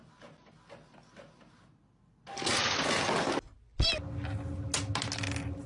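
A sudden sharp crash about three and a half seconds in, followed by scattered cracks and clinks. Before it, a second of loud rushing noise, and near the start only faint ticks.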